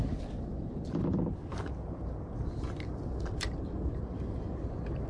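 A spinning rod and Penn reel being handled on a plastic kayak: a thump about half a second in, then a few sharp clicks, over a low steady rumble.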